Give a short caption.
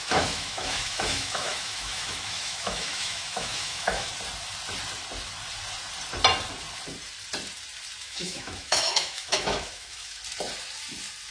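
Spaghetti frying and sizzling in an aluminium pan while a wooden spoon stirs and scrapes through it, with scattered sharp knocks of the spoon against the pan.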